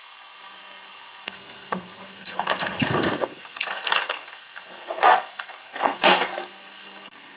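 Metal pipe clamps being taken off a glued-up pine panel on a wooden workbench. There is a clatter of metal and wood about two and a half seconds in, then a shorter rattle, then two sharp knocks about a second apart, the loudest sounds.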